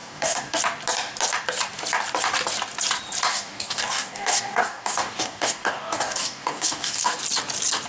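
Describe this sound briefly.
A metal spoon stirs a thick, wet cornflour-and-curd spice paste in a stainless steel bowl, clicking and scraping against the sides in quick, continuous strokes.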